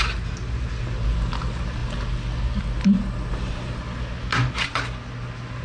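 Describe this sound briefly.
A few separate metal clinks and knocks of a utensil against a cooking pot while fish is added to simmering soup, over a steady low hum.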